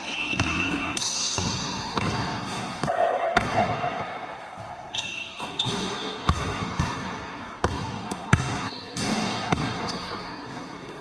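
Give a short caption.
Basketballs bouncing on a hardwood gym floor at irregular intervals, mixed with short high squeaks of basketball shoes on the court, echoing in a large hall.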